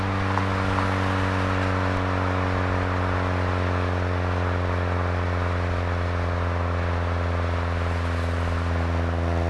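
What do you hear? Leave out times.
Exhaust of an Alfa Romeo 159 1750 TBi turbocharged four-cylinder, with a downpipe and its mid silencer removed, droning steadily as the car drives.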